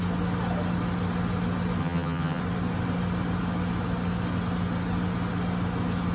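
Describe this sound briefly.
Steady low hum of a running appliance motor, holding one constant pitch over an even hiss.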